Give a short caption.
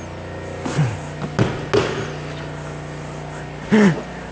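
Tire beads snapping onto a golf cart wheel rim as the tire is inflated to about 30 psi: two sharp pops, a short falling rubbery squeak.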